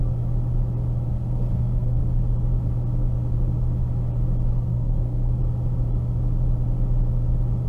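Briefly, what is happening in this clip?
A steady low hum with an even haze of noise above it, unchanging throughout, with no speech.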